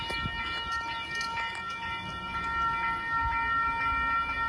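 Railway level crossing warning alarm sounding: a steady high-pitched ringing tone with overtones that holds throughout. A low rumble and a few faint knocks run underneath.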